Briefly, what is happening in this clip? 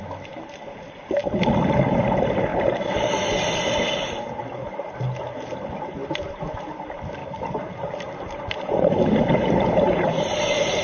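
Scuba regulator breathing underwater.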